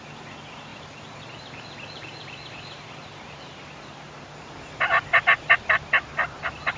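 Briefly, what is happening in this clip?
Wild turkey gobblers gobbling.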